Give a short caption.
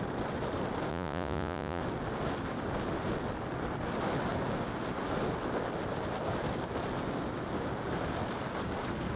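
Steady rush of wind buffeting the microphone of a camera riding along a street, mixed with road noise.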